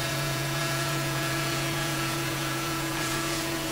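Steady electrical mains hum from an electric guitar rig left idle, with a few faint higher tones fading out about three seconds in.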